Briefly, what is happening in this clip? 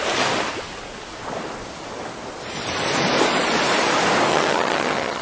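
Small waves breaking and washing up a sandy beach.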